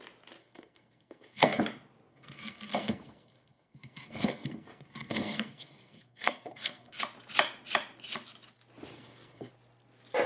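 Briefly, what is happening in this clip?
Kitchen prep sounds: scattered clatters of things being handled.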